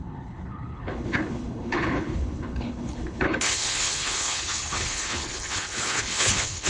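A few soft scuffs, then a spray bottle of cleaner spritzed onto a kitchen countertop and wiped with a cloth, over a steady hiss that starts suddenly about halfway through and cuts off at the end.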